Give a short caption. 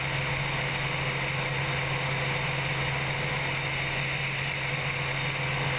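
Helicopter in steady forward flight: constant engine and rotor noise with a low hum and a broad rush of air, unchanged throughout. Heard through a camera mounted on the outside of the fuselage.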